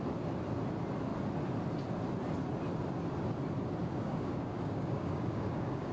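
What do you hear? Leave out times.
Steady cabin noise of a Boeing 777-300ER airliner in flight: an even, unbroken rush of airflow and engine noise.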